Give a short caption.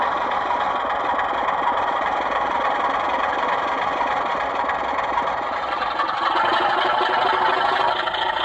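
Sound-fitted model Class 24 diesel locomotives playing recorded Sulzer diesel engine sound through their small onboard speakers, running steadily.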